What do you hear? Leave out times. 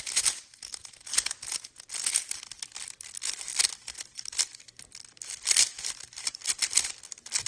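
3x3 speed cube being turned quickly by hand.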